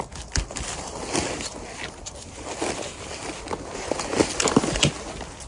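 Rustling of moss, leaves and dry twigs under a gloved hand picking mushrooms from the forest floor, with scattered small crackles. A single sharp snap about four and a half seconds in is the loudest sound.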